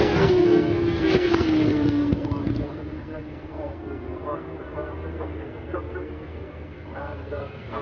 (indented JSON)
{
  "title": "Silverstone Circuit, Towcester, United Kingdom - world endurance championship 2002 ... superstock ...",
  "date": "2002-05-19 12:10:00",
  "description": "fim world enduance championship 2002 ... superstock support race ... one point stereo mic to minidisk ...",
  "latitude": "52.07",
  "longitude": "-1.02",
  "altitude": "152",
  "timezone": "Europe/London"
}